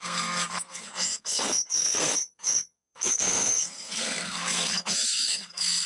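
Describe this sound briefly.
Electric drill turning a long, shop-made drill bit that bores the ramrod hole lengthwise into a wooden flintlock long rifle stock.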